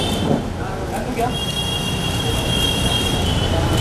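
A steady high-pitched whine of a few close tones together comes in about one and a half seconds in, over a low background hum.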